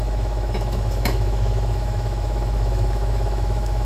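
A steady low mechanical hum with a faint steady tone above it, and one light click about a second in.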